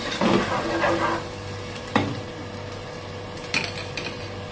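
Onion-tomato masala frying in a nonstick pot, stirred and scraped with a slotted spoon for about the first second and a half, then a few sharp knocks of the spoon against the pot around two and four seconds in, over a faint steady sizzle.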